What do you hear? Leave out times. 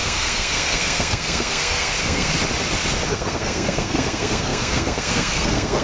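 Loud, steady rumbling noise on the microphone.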